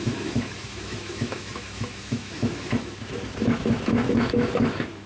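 A cloth rag with Brasso rubbed back and forth over a plastic radio case to polish out a mark: a run of faint, soft rubbing strokes that grow busier a little past the middle and stop shortly before the end.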